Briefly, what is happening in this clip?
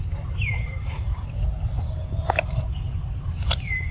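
Birds calling.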